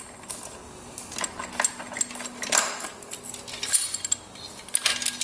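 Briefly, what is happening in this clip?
Hand tools and metal engine parts clinking and knocking in irregular sharp taps during the teardown of a two-stroke dirt bike's top end, over a faint steady hum.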